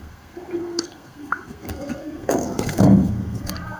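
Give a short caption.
A cat chewing and eating chicken sausage.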